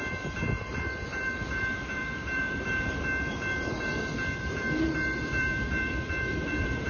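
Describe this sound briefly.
Freight cars of a long train rolling past close by: a steady rumble and clatter of steel wheels on the rails, with a thin, steady high-pitched whine over it.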